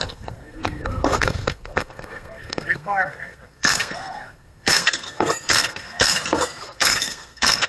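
Just Right Carbine 9mm pistol-calibre carbine firing a rapid string of shots from about three and a half seconds in, many of them in quick pairs.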